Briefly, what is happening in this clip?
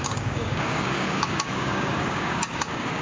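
Metal spoon clinking against stainless steel cups as ingredients are scooped in for an omelette: a quick run of about four clinks.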